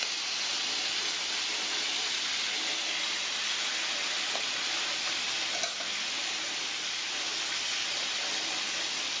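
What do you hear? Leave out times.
Horse mackerel frying in hot oil in a metal wok: a steady sizzling hiss.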